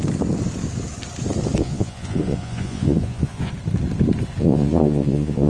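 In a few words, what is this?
wind noise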